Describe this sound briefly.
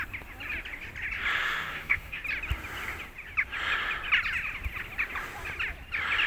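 A flock of birds calling, faint: many short, harsh calls overlapping in a continuous chatter.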